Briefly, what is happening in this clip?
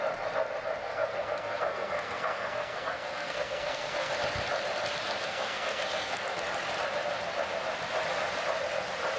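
Two O-gauge three-rail model steam trains running past, rattling the tracks: a steady rattle of metal wheels on the rails over a steady hum.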